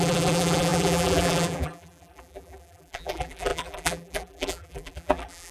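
Electric sewing machine stitching at a steady speed, stopping about one and a half seconds in. Scattered light clicks and fabric rustling follow as the quilted work is handled.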